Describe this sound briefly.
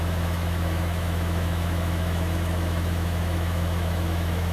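Beiben 8x8 truck's diesel engine running steadily at the kerb, powering the truck-mounted crane while it lowers a load.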